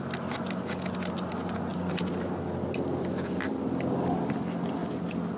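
Fingers turning the chrome bezel nut off the remote mirror-control knob on a 1969 Mustang Grande's door panel: scattered small metallic clicks and scrapes, with one sharper click about two seconds in. A steady low hum runs underneath.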